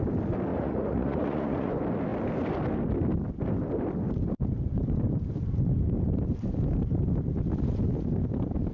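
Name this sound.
wind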